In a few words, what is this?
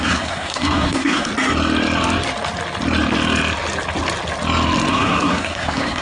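animal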